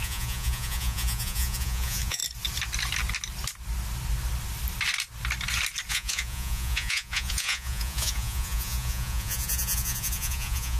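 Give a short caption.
Colored pencils scratching and rubbing on sketchbook paper in steady shading strokes, with light clicks of wooden pencils knocking together as they are swapped in the hand.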